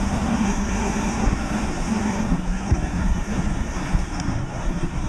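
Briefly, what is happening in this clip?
Diesel engine of a Crane Carrier LET2 rear-load garbage truck idling steadily.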